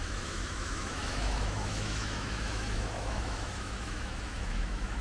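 Road traffic: the steady hiss and low rumble of cars going by, swelling slightly about two seconds in.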